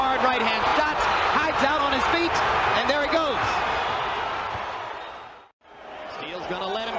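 Arena crowd shouting and cheering during a boxing bout, with many overlapping voices. It fades out to silence about five and a half seconds in and comes back up shortly before the end.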